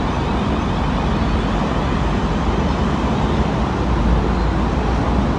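South Western Railway electric multiple unit running away down the line, heard as a steady distant rumble and hiss.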